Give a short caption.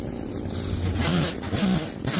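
A small engine running, its level rising and falling.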